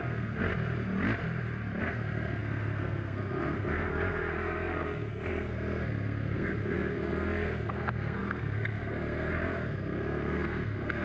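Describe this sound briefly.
Honda 450EX quad's single-cylinder four-stroke engine running under throttle at riding speed on a dirt trail, with frequent knocks and rattles from the machine going over bumps.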